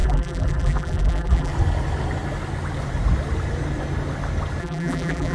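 A pontoon boat's motor running steadily underway: a low, even hum with a haze of water and air noise.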